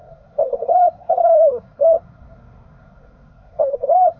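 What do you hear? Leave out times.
Female spotted dove cooing.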